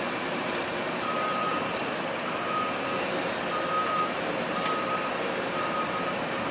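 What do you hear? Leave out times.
Caterpillar hydraulic excavator's diesel engine running steadily as it works.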